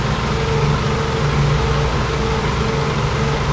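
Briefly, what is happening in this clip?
Steady mechanical hum from a running machine.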